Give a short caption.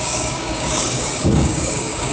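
Automatic potato weighing and bagging line running: a continuous machine rattle and hum.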